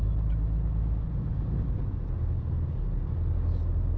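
Lorry's diesel engine running, heard from inside the cab as a steady low drone, its note shifting slightly partway through as the truck moves slowly.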